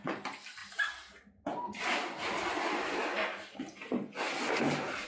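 Cardboard toy box being handled: the inner tray scraping as it slides against its cardboard sleeve, with a few sharp knocks, the loudest near the end.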